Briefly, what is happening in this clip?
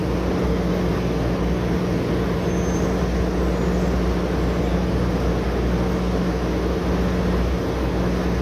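Oil drilling rig's machinery running steadily: a constant drone of engines with a steady hum.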